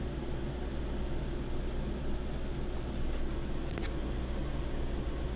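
Steady background hiss and low hum, with a quick double click a little after three and a half seconds in from a computer mouse, as a web form is submitted.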